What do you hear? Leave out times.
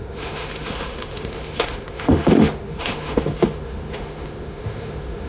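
Handling noise as a pair of leather sneakers is turned around and set back down on a cardboard shoebox lid.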